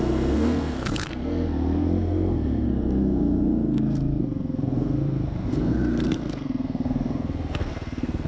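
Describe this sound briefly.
Dirt bike engine running on an off-road trail, its revs rising and falling as the throttle is worked.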